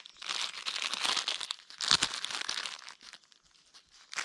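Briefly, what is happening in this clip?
A plastic snack packet crinkling in the hands as it is handled and opened.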